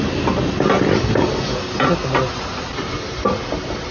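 Metallic clinks and knocks, about seven in the first three and a half seconds, as a steel auger filling screw is fitted into the hopper outlet of a powder packaging machine, over a steady background hum.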